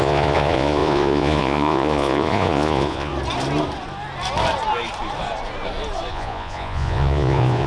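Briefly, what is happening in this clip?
Tough-truck engine revving hard in three long bursts, its pitch climbing and dropping.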